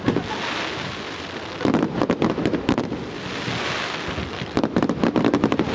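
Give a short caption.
Aerial fireworks display: a dense, continuous run of sharp bangs from shells launching and bursting, with swells of hiss from the bursts now and then.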